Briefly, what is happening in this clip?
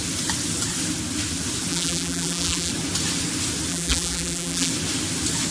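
Carrots, wood ear mushroom and meatball slices sizzling in oil in a stainless steel wok while a metal spatula stirs and scrapes them, with frequent light clinks of the spatula on the wok.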